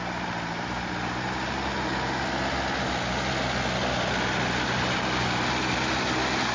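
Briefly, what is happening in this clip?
Modified Jeep's 2400 cc turbo engine running at a steady, even pitch as it drives through a flooded, muddy field, growing louder as it approaches.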